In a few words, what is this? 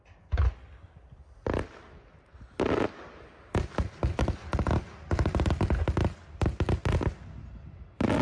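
fireworks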